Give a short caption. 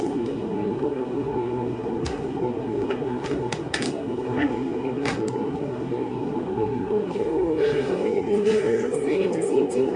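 Bathroom tap running into a sink, with a few light clicks and knocks, over a steady background hum.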